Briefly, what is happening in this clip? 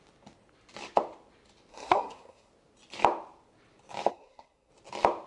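Knife cutting an onion into eighths on a cutting board.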